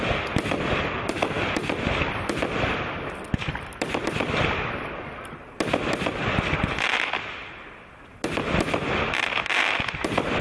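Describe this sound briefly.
Multi-shot fireworks cake firing continuously: rapid shots and aerial bursts tumbling over one another.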